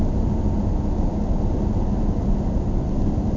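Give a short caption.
Steady low rumble of a car driving on a highway, its engine and tyres running on the road without letup.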